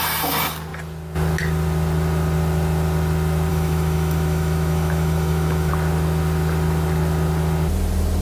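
An espresso machine's steam wand hissing as it froths milk, stopping about half a second in. A single click follows, then a soft, steady low hum of sustained tones whose pitch shifts near the end.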